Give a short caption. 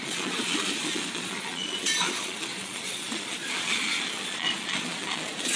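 Freight cars rolling slowly past on jointed track: wheels clicking and clanking over the rail joints, with short metallic wheel squeals now and then.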